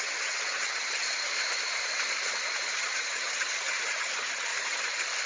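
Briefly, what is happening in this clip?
Small waterfall cascading over layered rock slabs: a steady, even rush of splashing water, hissy and high in pitch with little low rumble.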